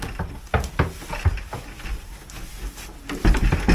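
A paper towel wiping out the inside of a plastic water bucket: scattered short rubs and scrapes, with louder knocks near the end.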